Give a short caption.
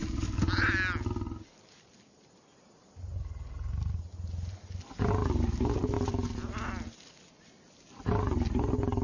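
Male lion growling and grunting at his cubs in a series of low calls.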